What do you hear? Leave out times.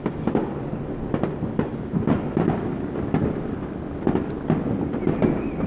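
Aerial firework shells bursting in a rapid barrage.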